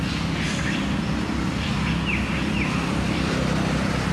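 Steady low rumble with a bird giving two quick falling chirps about two seconds in.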